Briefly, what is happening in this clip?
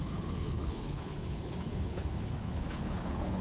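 Street traffic: a steady rumble of vehicles, with cars and motorbikes passing now and then.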